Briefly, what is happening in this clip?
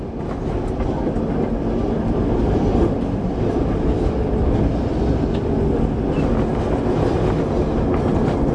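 A Lisbon Carris tram heard from on board as it runs along street rails: a steady rumble and rattle of the car, broken now and then by sharp clicks and knocks from the wheels on the track.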